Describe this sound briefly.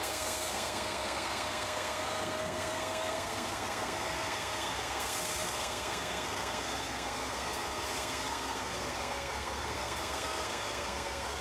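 Diesel engine of a Mercedes-Benz off-road trial truck revving up and down under load.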